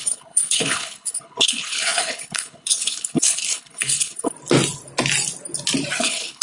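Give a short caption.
A metal spoon stirring thick, coarse idli batter in a plastic mixing bowl.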